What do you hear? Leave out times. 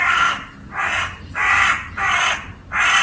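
Crow cawing.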